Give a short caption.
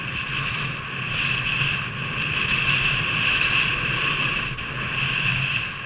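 Wind rushing over a helmet- or body-mounted action camera and skis hissing over packed snow during a downhill run, rising and falling with speed.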